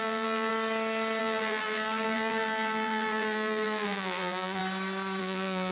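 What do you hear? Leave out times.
1983 SuperTigre X25 4 cc two-stroke glow engine running flat out at a high, steady buzzing pitch on a bench test stand.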